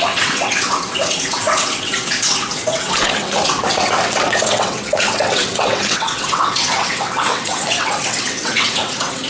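Water from a small tabletop waterfall fountain trickling and splattering down its rock face into the pool at its base: a steady, busy patter of falling drops.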